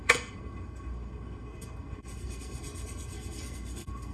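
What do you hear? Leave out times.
A chef's knife chopping through a carrot onto a cutting board.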